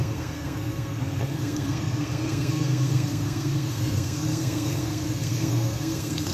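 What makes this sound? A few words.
deep frying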